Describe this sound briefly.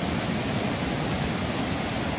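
Rushing water of a rocky mountain stream tumbling over small cascades, a steady even rush of white water.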